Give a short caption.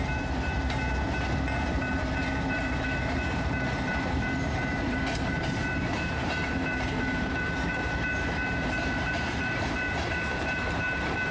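CSX freight locomotive's Nathan K5H five-chime air horn blowing a short blast.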